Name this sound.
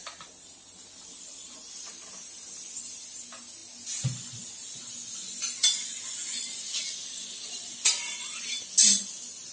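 pressure cooker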